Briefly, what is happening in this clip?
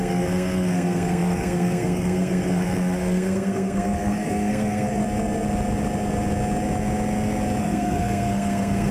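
Snowmobile engine on an '02 Arctic Cat Z440 Sno Pro, a two-stroke, running loud and steady at riding speed. Its pitch dips briefly and climbs back a few times as the throttle eases and opens.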